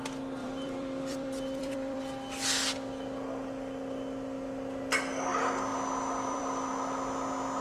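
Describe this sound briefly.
Steady mechanical hum of shop machinery.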